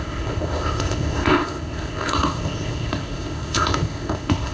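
A spatula scraping and knocking against a mixing bowl while folding meringue into cake batter: irregular soft clicks and taps, the loudest about one and a half seconds in.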